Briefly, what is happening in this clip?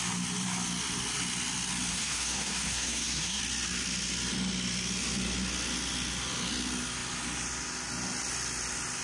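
A high-pressure washer running: the steady hiss of the water jet spraying against a car, growing louder at times, over the steady low hum of the washer's motor and pump.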